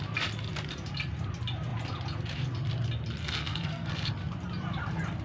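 Kitchen handling sounds: an instant-noodle packet rustling and cookware clinking in short scattered clicks over a steady low hum.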